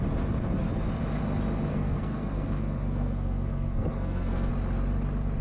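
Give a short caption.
Pickup truck driving along a rough dirt track, heard from outside at the side mirror: a steady engine drone with road noise and a few light knocks.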